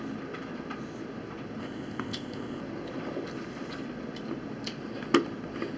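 Chewing and mouth sounds of people eating orange chicken wings, with scattered sharp clicks of metal forks against plastic bowls. The loudest click comes about five seconds in.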